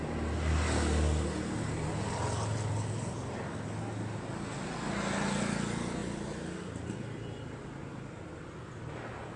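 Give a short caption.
Background road traffic: a steady low rumble with several vehicles swelling up and fading away.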